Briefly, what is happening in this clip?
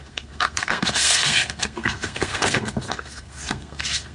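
Loose printed sheets of paper rustling and sliding as they are handled and leafed through, with a few light clicks.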